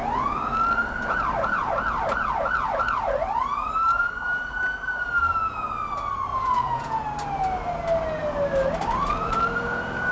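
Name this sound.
siren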